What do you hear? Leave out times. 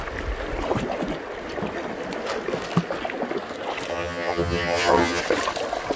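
Shallow rocky creek trickling and flowing over stones, with scattered sharp splashes and knocks.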